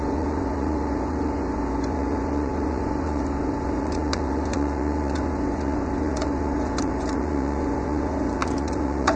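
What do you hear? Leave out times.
Kubota B7100 sub-compact tractor's three-cylinder diesel engine running at a steady speed while its B670 backhoe arm crushes a pile of brush. Branches crack and snap now and then.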